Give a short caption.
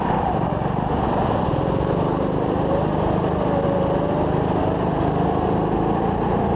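Small go-kart engine heard from onboard at racing speed, its revs rising and falling again and again through the corners.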